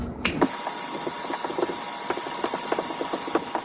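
Dry-erase marker writing a line of symbols on a whiteboard: a run of faint, quick taps and scratches.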